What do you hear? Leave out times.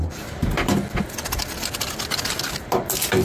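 Firewood being chopped and split on a wooden chopping block: a series of sharp knocks and cracks.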